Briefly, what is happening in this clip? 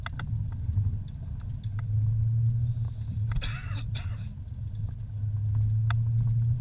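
Vehicle engine running with a steady low drone while driving slowly over a rough dirt road, with frequent knocks and rattles from the bumps and a couple of brief scraping hisses.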